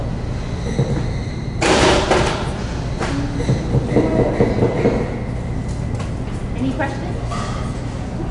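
Indistinct talk in a large room, with a short, loud burst of noise about one and a half seconds in.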